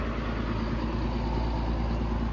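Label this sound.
truck engine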